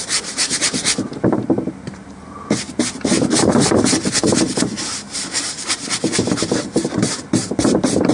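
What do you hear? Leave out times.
Stiff bristle brush scrubbing oil paint back and forth across a small painting panel in quick, rasping strokes, laying a brown tone over the whole surface.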